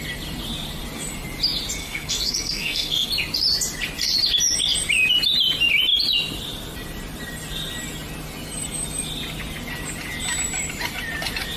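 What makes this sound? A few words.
bird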